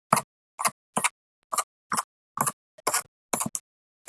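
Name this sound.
electric screwdriver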